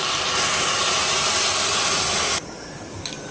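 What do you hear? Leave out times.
Chopped green vegetables sizzling as they are stir-fried in a metal wok, with a few knocks of a wooden spatula against the pan.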